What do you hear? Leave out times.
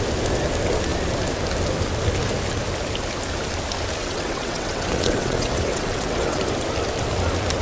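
Waterfall: a steady rush of falling water with a fine splashing patter over it, swelling and easing slightly.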